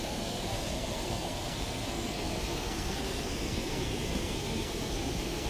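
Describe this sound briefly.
Steady rush of water pouring over a small weir into the river, an even, unbroken noise.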